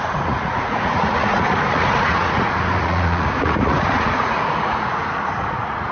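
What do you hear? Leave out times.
Freeway traffic rushing past.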